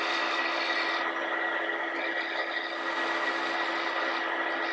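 Wood lathe running with a strip of mesh abrasive held against the spinning wooden bobble. A steady sanding hiss sits over the machine's steady hum and high whine.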